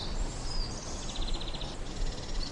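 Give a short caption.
Several small songbirds singing in woodland, short chirping phrases overlapping one another.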